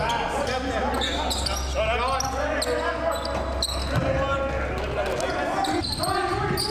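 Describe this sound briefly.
Live sound of an indoor basketball game: a basketball bouncing on the hardwood court among players' voices and calls, echoing in a large gym.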